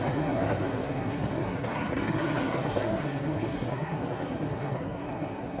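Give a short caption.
Norfolk Southern mixed freight train rolling past.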